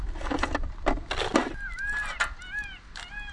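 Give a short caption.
Repeated sharp cracks and snaps of something brittle being broken by hand.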